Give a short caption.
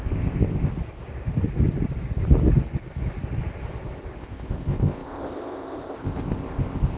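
Wind buffeting the microphone: an uneven low rumble that surges and eases in gusts.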